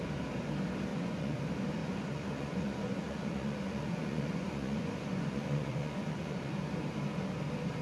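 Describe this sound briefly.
Vintage side-button electric hand dryer running: a steady hum from its fan motor over the rush of blown air, unchanging throughout.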